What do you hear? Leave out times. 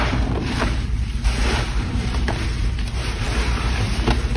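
Water frothy with cleaning products sloshing and swishing in uneven swells, with a few small clicks.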